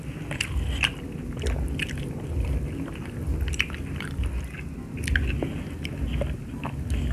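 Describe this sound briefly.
Close-up chewing sounds of people eating pork and rice with their hands: steady rhythmic chewing with wet mouth clicks and smacks.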